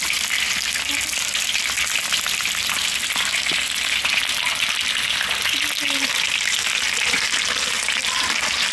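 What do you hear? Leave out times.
Fish and eels frying in oil in a large wok, a steady sizzle.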